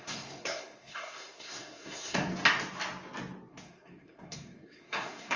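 Knocks and scrapes of a hand spirit level being handled and set upright against a plastered wall, with a sharp tap a little past two seconds in.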